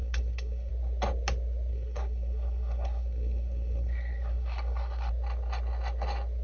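We R Memory Keepers pen-style craft knife cutting a slit in cardstock: faint scratchy ticks of the blade drawn through the paper, a few at first and more often from about halfway, as the slit is opened wider.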